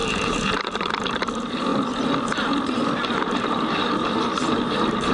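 Wind rush and tyre rolling noise of a mountain bike ridden at race pace, picked up by a camera mounted on the bike, with a cluster of rattles and knocks about a second in.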